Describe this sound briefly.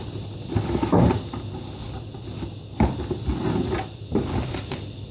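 Plastic cling film crinkling and rustling in scattered short crackles as it is pulled over and folded around a ball of soft dough.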